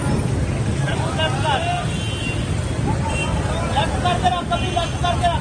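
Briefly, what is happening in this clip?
Vehicle engine and street traffic rumbling steadily.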